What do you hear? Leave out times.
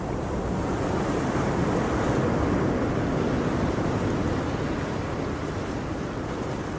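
Ocean surf: waves breaking and washing in, swelling and ebbing in slow surges.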